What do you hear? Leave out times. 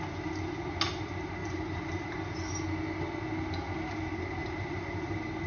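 Oil sizzling steadily in a wok on a gas burner as ingredients are sautéed, over a steady hum, with a few sharp clicks of the spatula against the pan.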